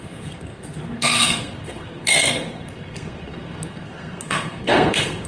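Metal spoon scraping and clinking against a stone mortar (cobek) as thick chili sambal is scooped out and spooned onto rice, about six short strokes spread over the seconds.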